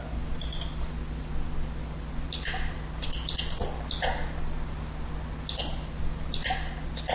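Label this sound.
mouse clicks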